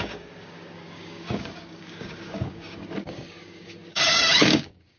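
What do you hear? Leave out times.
A few faint knocks.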